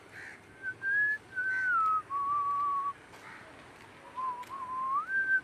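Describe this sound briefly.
A person whistling a slow tune, one clear note at a time, holding notes and sliding or stepping between them in short phrases.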